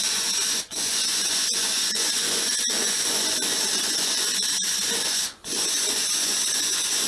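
Gravity-feed airbrush spraying paint: a steady hiss of compressed air through the nozzle, cut off briefly about a second in and again after about five and a half seconds as the trigger is released.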